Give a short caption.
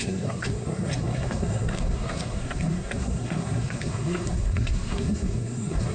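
Low rumble of wind and river water around a small boat, with a faint steady hum underneath and scattered light clicks and taps.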